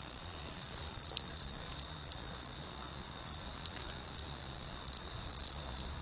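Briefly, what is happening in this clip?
Loud, steady chorus of insects.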